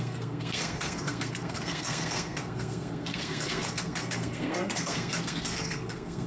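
Wire whisk beating cake batter by hand in a stainless steel bowl: rapid, continuous clicking and scraping of the wires against the metal. A steady low hum runs underneath.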